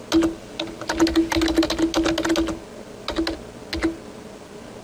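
Typing on a computer keyboard: a single keystroke, then a quick run of keys, then a few more keystrokes a little later before it goes quiet.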